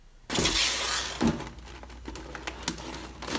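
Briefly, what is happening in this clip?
Plastic kit packaging crinkling and being torn open, in irregular rustling bursts with scattered sharp clicks of parts and runners being handled.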